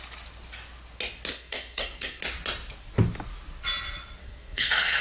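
A quick run of about seven light taps on an aluminium drink can, a dull knock, then the can is cracked open: a sharp burst of carbonation hiss for about half a second, ending in a sharp click.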